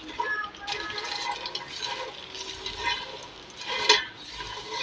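A plastic spatula stirring popped popcorn in a metal pot: light, irregular rustling and scraping, with a louder scrape about four seconds in.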